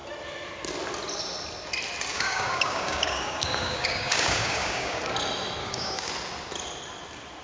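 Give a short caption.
A badminton doubles rally.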